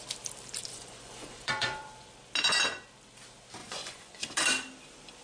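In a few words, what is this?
spatula on wok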